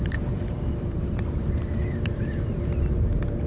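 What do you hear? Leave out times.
A boat motor runs steadily under a low rumble of wind on the microphone, with a few light clicks as a spinning reel is cranked.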